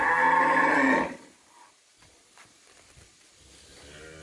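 Cattle mooing: one loud moo lasting about a second and a half, then a second, quieter moo near the end.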